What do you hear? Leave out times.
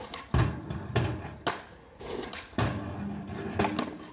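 Skateboard wheels rolling over concrete.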